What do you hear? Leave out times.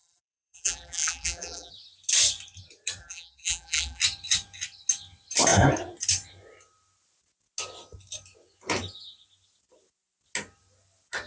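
Metal tool clinks and clicks as locking pliers (Vise-Grips) are handled and clamped onto a part on a small engine's cylinder head.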